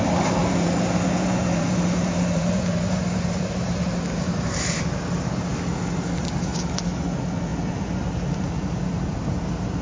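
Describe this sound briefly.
Steady motor-vehicle noise: a constant low hum under a wash of traffic-like rumble that swells and fades a couple of times.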